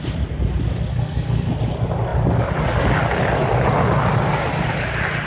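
Wind buffeting the microphone in a steady low rumble, with a rushing hiss that swells about halfway through and then eases off.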